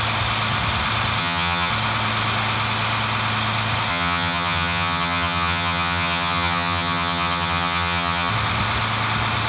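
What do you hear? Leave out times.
2009 International 7400's 9.3-litre six-cylinder diesel engine idling steadily, keeping the hydraulics running while the Altec aerial boom is operated. The engine gives an even, unchanging hum.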